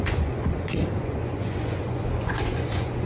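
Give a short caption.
Metal dog-wheelchair frame parts being handled and fitted together by hand: a few scattered clicks and knocks.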